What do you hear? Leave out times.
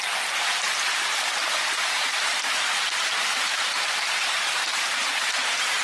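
Steady rain: an even hiss with scattered faint ticks of drops.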